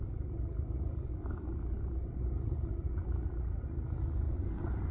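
Domestic cat purring close to the microphone, a steady low rumble, with faint rustles of a hand stroking its fur.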